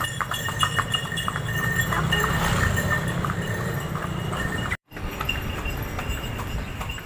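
Hooves of a delman's horse clip-clopping in a steady rhythm as the horse-drawn cart rolls along. The sound breaks off suddenly just after halfway and carries on more faintly.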